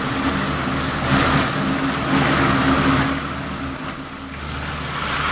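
Whole chickens deep-frying in a wok of hot oil: a steady sizzle and bubbling, easing slightly a little past the middle, over a constant low hum.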